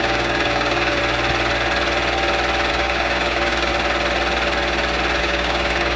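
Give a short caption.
Super 8 film projector running: a steady mechanical whir from its motor and film transport that does not change.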